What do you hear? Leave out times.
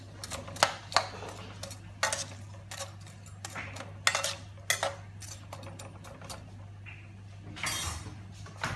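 A spatula stirring seafood and tomato sauce in a frying pan: irregular clacks and scrapes of the spatula against the pan over a sizzle from the cooking sauce.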